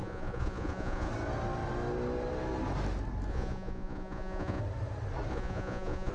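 BMW E46 M3's inline-six engine running hard under load, heard from inside the stripped race-car cabin. About three seconds in there is a short rasp, and a second later the engine note briefly drops before it pulls again.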